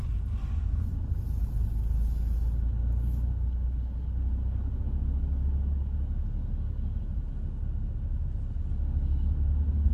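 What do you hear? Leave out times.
Car driving slowly, heard from inside the cabin: a steady low engine and road rumble.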